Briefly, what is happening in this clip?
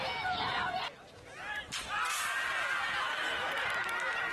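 Race crowd shouting and cheering, many voices overlapping.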